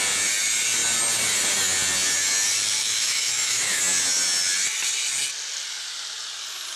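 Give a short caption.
Makita GA5030R 720 W angle grinder with a 1 mm steel cut-off disc: it switches on and spins up.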